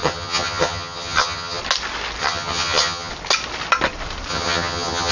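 An axe chopping a thin stick of firewood on a wooden chopping block into kindling. It makes a series of quick, light wooden knocks, about two a second.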